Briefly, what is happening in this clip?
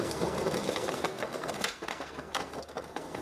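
Skateboard wheels rolling on concrete, broken by sharp clacks of tail pops, the board striking a wooden wall, and landings, over several passes. A steady low hum runs underneath.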